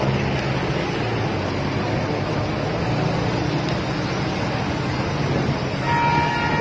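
Traffic wading through a flooded road: vehicle engines run under a steady wash of noise. A vehicle horn sounds near the end.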